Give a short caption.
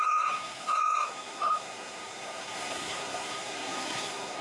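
MOL CY FM250 terminal tractor's reversing alarm beeping at an even pace in two runs, over its diesel engine running.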